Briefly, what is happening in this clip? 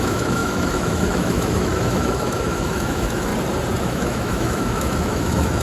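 O gauge toy trains pulling tin tank cars along three-rail track: a steady rolling rumble of metal wheels on the rails, with a faint steady whine.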